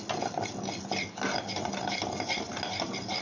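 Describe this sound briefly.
A metal spoon stirring and scraping urad dal as it dry-roasts in a kadai, the hard grains rattling against the pan with a dense clatter of small clicks.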